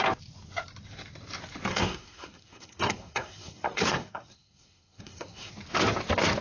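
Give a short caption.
Irregular sharp cracks, snaps and knocks as a busted lower trim piece on a Chevy Blazer's front bumper is wrenched and pulled off by hand.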